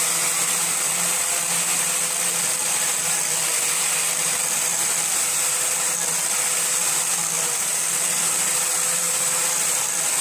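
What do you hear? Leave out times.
Corded angle grinder with a sanding disc running at a steady pitch, grinding down a hot-glue patch on a plastic lawn tractor hood.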